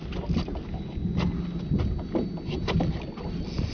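Wind on the microphone and water lapping against the hull of a drifting boat, with scattered light clicks and knocks.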